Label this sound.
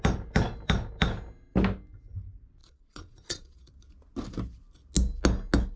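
hand tool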